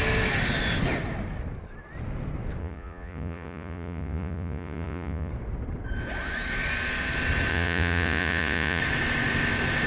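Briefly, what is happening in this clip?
Electric motor and propeller of a GWS Slow Stick RC plane heard from a camera on board, running with a steady whine.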